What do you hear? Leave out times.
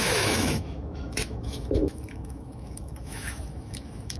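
Pieces of stained glass clinking and tapping as they are handled and set down on a work surface, as a handful of separate sharp clicks. Two short scraping rushes come between them.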